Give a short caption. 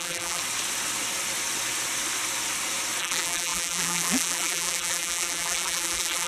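Battered chicken frying in hot oil in an open aluminium pressure-cooker pot: a steady, loud sizzle. This is the first minute of the fry, with the oil temperature falling after the chicken went in.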